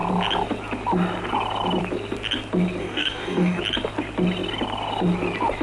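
Rainforest frogs croaking in a steady repeated rhythm, a little more than once a second, with short high chirps over them.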